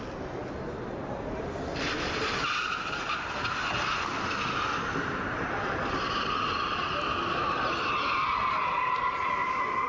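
Car tyres squealing in a long, sustained skid: a steady screech that eases briefly at the start, comes back about one and a half seconds in, and slides a little lower in pitch near the end.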